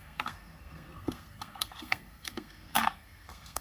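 Irregular light clicks and taps from hands handling hard plastic, with a slightly louder knock about three seconds in.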